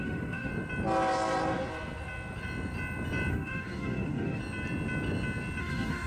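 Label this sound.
train horn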